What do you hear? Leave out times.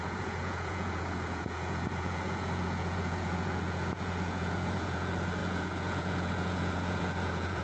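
Sonalika DI 50 tractor's diesel engine running steadily under load while it drives a rotary tiller through wet field soil.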